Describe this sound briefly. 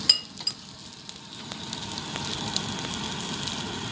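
Shell-on shrimp frying in butter in a pan: a steady sizzle with scattered crackles and pops.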